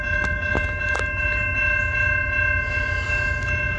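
Air horn of an approaching Canadian National freight train's lead locomotive, a GE ET44AC, held as one long steady chord of several notes over a low rumble.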